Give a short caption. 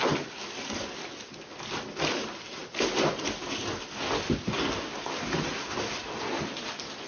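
A large cardboard box being handled and shifted on a desk: rustling and scraping of cardboard, with several scattered knocks.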